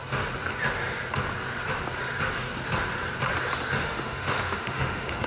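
Steady background noise with a low hum and a few faint knocks: room ambience picked up by a phone's microphone.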